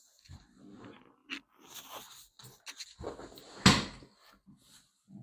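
A person shifting and getting up on a padded chiropractic table, with scattered rustles and brief grunt-like voice sounds. A sharp knock about three and a half seconds in is the loudest sound.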